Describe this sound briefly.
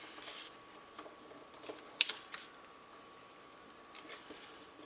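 A sheet of paper being folded and creased by hand on a tabletop: scattered crinkles and a couple of sharp taps.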